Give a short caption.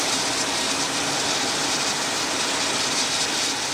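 AH-64D Apache helicopters' twin turboshaft engines running on the ground: a steady turbine whine over a dense rushing hiss that holds level throughout.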